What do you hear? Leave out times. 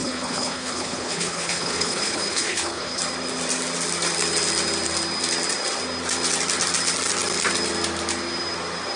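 Sanitaire upright vacuum cleaner running steadily on carpet, its motor hum carrying a constant high whine.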